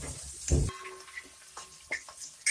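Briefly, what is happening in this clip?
Onions, garlic and dried red chillies frying in oil in a metal kadhai.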